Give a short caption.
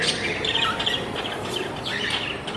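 Budgerigars chirping and chattering, many short warbling calls overlapping without a break.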